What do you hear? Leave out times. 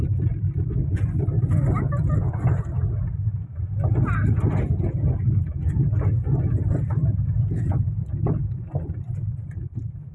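Low rumble and scattered knocks inside a car driving slowly over a narrow, rocky village road.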